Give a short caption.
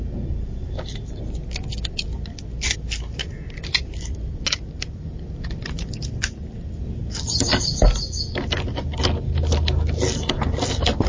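Homemade ratchet wrench made from a bicycle freewheel: irregular metal clicks and clinks, some in quick runs, from the freewheel's pawls and the tool being worked on a motorcycle axle nut.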